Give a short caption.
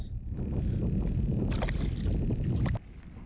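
Strong wind buffeting the microphone.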